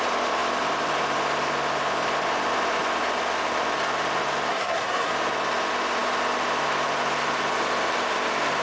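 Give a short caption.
Ingram three-drum smooth steel-wheel asphalt roller's engine running steadily as the roller travels slowly.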